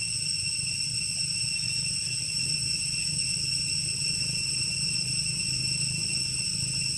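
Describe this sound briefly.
A steady high-pitched drone of cicadas that holds one pitch with its overtones, over a low rumbling noise.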